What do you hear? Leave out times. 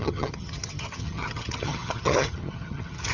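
Plastic food packaging crinkling and rustling as packs are handled and pulled from a shelf.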